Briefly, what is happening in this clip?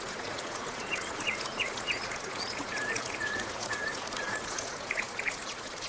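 Steady rush of a waterfall with songbirds calling over it; the bird notes are the loudest sounds.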